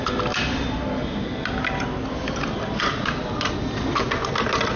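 Irregular light clicks and taps of hard plastic and batteries being handled, as D-cell batteries go into a rotary laser's battery compartment and the compartment is closed. The clicks come in a quicker cluster near the end.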